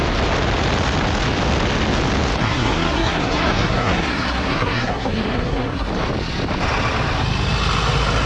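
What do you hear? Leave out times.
Heavy wind noise on a helmet-mounted microphone from riding a Yamaha R15 V3 motorcycle at speed, with the bike's engine running underneath.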